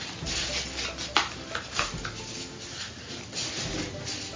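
Sheet of paper being handled and creased as an origami fold is made on a tabletop: a series of short rustles and crinkles.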